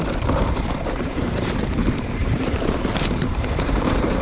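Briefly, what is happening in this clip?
Mountain bike on a fast enduro descent down a dirt trail: tyres rolling over earth and the frame and parts rattling over bumps and roots, with wind rushing over the camera microphone.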